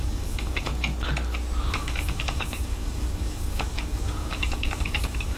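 Typing on a computer keyboard: a run of irregular key clicks as a terminal command is entered, over a steady low hum.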